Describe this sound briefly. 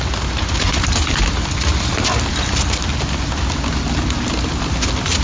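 Footsteps crunching and knocking in snow on a wooden deck, a few irregular steps over a steady low rumble.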